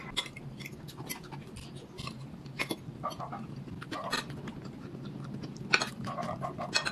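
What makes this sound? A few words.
cutlery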